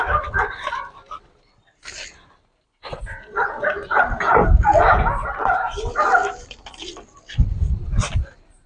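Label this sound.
dog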